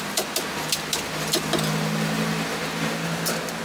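A cleaver chopping roast pork belly on a chopping block: a quick run of about seven sharp chops in the first two seconds. A steady low engine hum from a vehicle rises beneath it from about one and a half seconds in.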